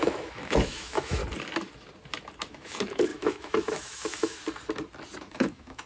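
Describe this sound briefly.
Hands opening a Johnnie Walker advent calendar's cardboard box: card rustling, scraping and sliding as the outer cover is opened.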